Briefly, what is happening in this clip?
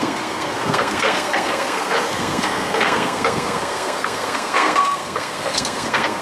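Volvo tracked excavator's diesel engine running while its bucket crushes and drags sheet metal and building debris, with irregular crunching and clanking crashes throughout.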